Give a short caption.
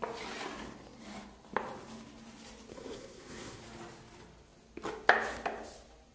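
Notched steel trowel scraping across the floor as it is pulled through wet epoxy liquid-porcelain coating, in several separate strokes.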